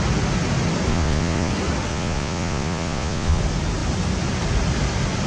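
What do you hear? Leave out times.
Steady rush of sea surf and wind, an even noise heaviest in the low end, with no distinct events.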